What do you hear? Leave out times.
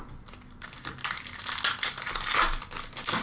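Upper Deck hockey card box being opened by hand.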